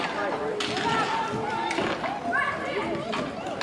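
Indistinct raised voices of players and spectators calling out at a roller hockey game. A few sharp clacks of hockey sticks and puck on the rink floor come through, one about a second in.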